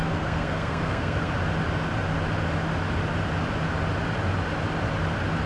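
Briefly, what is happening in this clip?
Steady in-flight cabin noise of a Beechcraft Premier I business jet: an even wash of airflow noise over the airframe with a low steady hum underneath.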